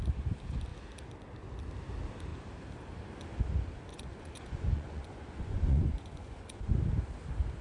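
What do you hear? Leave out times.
Wind buffeting the microphone in irregular gusts, with a steady wash of surf from the beach underneath.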